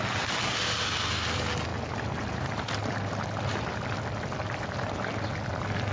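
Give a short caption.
Dry long-grain white rice poured from its package into a cast iron pan of boiling tomato broth.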